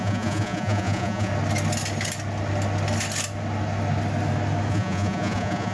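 A steady low hum with a few short clicks and scrapes, about two seconds in, around three and a half seconds and near the end: a metal utensil against a foil-lined baking tray of roasted ribs and vegetables.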